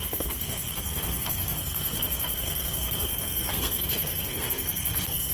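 Chorus of night insects: a steady high trill with a fast, evenly pulsing shrill above it, and scattered faint clicks.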